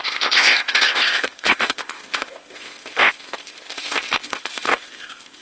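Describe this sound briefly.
Wood crunching and cracking.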